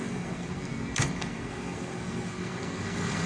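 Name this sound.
click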